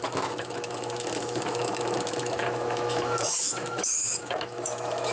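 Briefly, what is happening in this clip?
A small bench lathe's motor running with a steady hum, with scraping and many light clicks from hand tools working a fountain-pen part.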